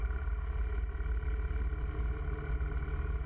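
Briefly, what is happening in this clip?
Motorcycle cruising steadily along a road, its engine running under heavy wind rumble on the microphone.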